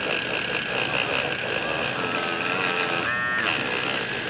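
Derwent battery-powered electric eraser running, its small motor buzzing steadily while the spinning eraser tip rubs out indigo colored pencil on drawing paper; the pitch wavers slightly partway through as the tip presses on the paper.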